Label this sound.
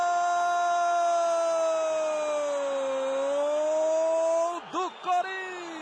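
commentator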